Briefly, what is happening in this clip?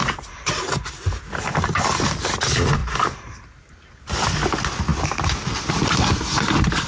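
Rustling and irregular clicks of a quilted insulated van window cover being handled and taken down.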